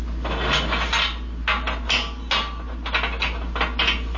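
Steel deck and support pins of a Harbor Freight 20-ton H-frame shop press clanking as the deck is lifted by hand and moved up a peg position: a quick, uneven run of sharp metal clanks and clinks, about a dozen in all.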